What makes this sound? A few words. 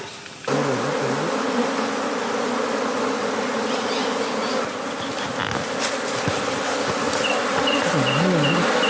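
honey bee swarm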